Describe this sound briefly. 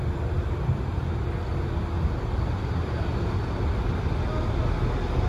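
A train at the station running with a steady low rumble and a faint hum, slowly getting a little louder.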